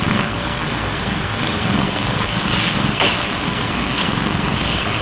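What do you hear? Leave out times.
A tabby cat purring faintly while being stroked.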